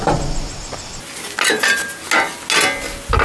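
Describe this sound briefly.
Rusty steel stump-jumper pan of a Bush Hog 305 rotary cutter knocking and scraping against its steel centre bar and a rusty metal table top as it is lowered over the bar to test the fit. Irregular knocks and scrapes run through most of it.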